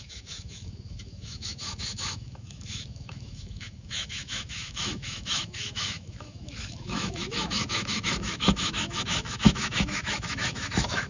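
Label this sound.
scraping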